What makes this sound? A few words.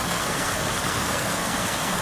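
rain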